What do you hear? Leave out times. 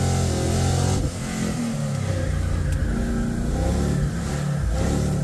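Car engine driven hard, its pitch climbing and falling again and again as it revs up and comes off the throttle.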